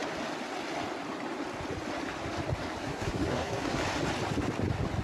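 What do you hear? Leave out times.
Sea surf washing over a rocky shore.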